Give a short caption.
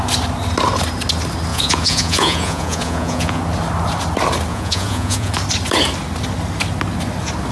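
Tennis serve and rally on an outdoor hard court.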